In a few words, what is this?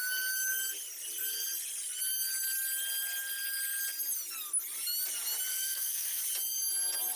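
router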